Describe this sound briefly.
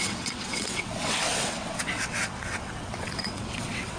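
Small metallic clicks and rubbing as a nut is spun off a steel bolt by a gloved hand and the bolt is worked out of the bracket of an earth anchor installation tool.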